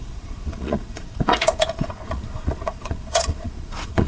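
Ratcheting gear wrench on the top nut of a GMC Acadia's rear engine mount, being worked to break the bolt loose. Several separate sharp metal clicks and clanks, the loudest about four seconds in.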